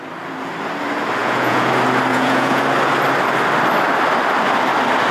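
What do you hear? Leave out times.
Road traffic noise.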